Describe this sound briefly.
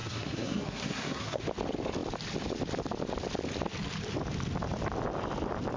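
A sportfishing boat's engine running steadily as a low drone, with wind buffeting the microphone.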